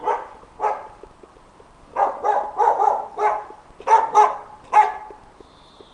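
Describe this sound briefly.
Keeshond puppies, 38 days old, yapping: quick runs of short barks.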